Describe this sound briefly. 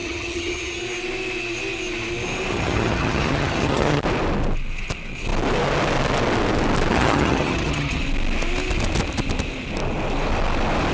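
FPV quadcopter's brushless motors and propellers whining, the pitch rising and falling with the throttle, with heavy wind rush over the onboard microphone during the fast middle stretch.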